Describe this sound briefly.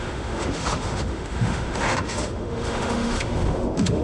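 Wind rumbling on the microphone, with a few sharp clicks and rattles of a baitcasting rod and reel being handled during a retrieve and cast.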